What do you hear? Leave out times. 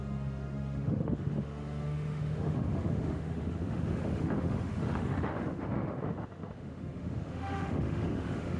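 A vehicle's engine running steadily as it drives along a road, with wind buffeting the microphone.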